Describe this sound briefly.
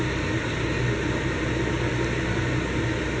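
Kitchen sound of a pot of coconut-milk fish curry cooking on the stove over medium heat, under a steady low hum.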